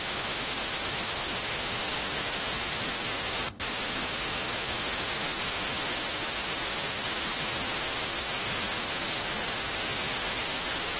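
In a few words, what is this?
static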